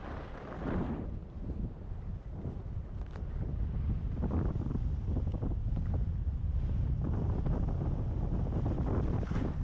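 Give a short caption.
Wind rushing over the microphone of a skier going downhill, a steady low rumble.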